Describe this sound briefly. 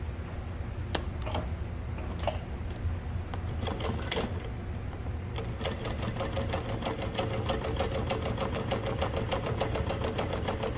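Industrial straight-stitch sewing machine running a seam through thick vinyl, with fast, even stitching.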